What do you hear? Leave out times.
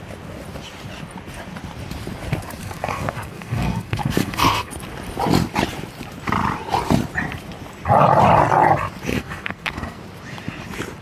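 Dogs playing rough at close range: scuffling and short dog noises in irregular bursts.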